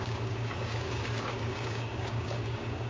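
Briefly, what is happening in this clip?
Steady low hum of a running home furnace filling an empty room, with a few faint knocks scattered through it.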